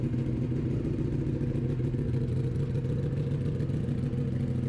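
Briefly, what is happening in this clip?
2021 Ducati Panigale V4S's 1103 cc V4 engine idling steadily through a Termignoni D195 titanium race exhaust, loud and even.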